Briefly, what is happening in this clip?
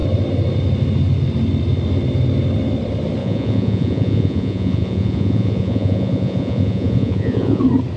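Low steady rumble with a high steady whine over it, like a running machine.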